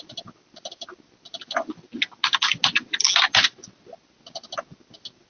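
Typing on a computer keyboard, faint: a quick run of keystrokes about two seconds in, with a few scattered faint clicks before and after.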